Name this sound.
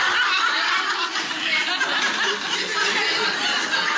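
laughter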